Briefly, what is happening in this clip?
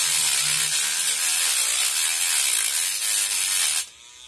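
Homemade mini grinder's small electric motor spinning a cutting disc against a white stick: loud, harsh grinding in five bursts.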